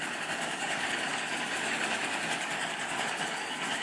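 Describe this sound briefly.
Diesel passenger train's engine running as the train crosses the road slowly at close range, with a steady drone.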